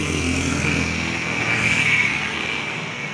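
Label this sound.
rooster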